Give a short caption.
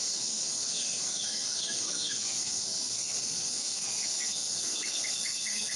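Steady high-pitched drone of an insect chorus, with a songbird singing now and then in runs of quick, falling chirps.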